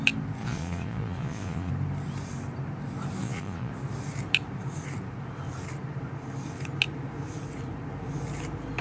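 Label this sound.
cat brush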